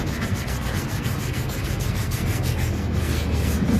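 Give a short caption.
Sandpaper rubbed back and forth by hand over the wet, scratched plastic of a motorcycle top case: a steady scratchy rubbing with small scrapes.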